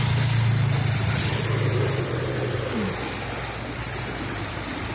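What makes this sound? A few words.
motorcycle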